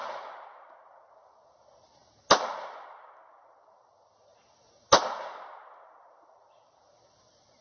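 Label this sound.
pistol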